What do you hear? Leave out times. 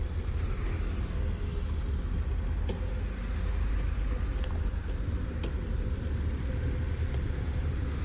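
Steady low rumble of wind and road noise while riding a bicycle in traffic, with passing vehicles swelling and fading several times.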